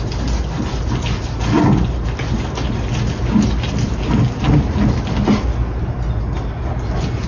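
Chef's knife sawing through the crusty outside of a roasted prime rib on a plastic cutting board: soft crackling scrapes, with a few light knocks of the blade and fork against the board.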